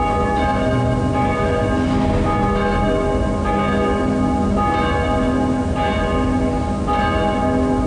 Hiddenseer Str., Berlin, Germany - The first bells from my window after the defeat of Trump in the US election
A sunny blue sky Sunday morning. The first bells from my window after the defeat of Trump and the election of Biden in the US. The sound has an immediate significance of hope and relief, so different from normal. Let’s make it last!